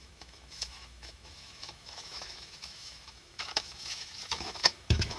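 Folded cardstock being handled and pressed together: faint paper rustling and small clicks, getting busier in the second half, with a soft knock about five seconds in.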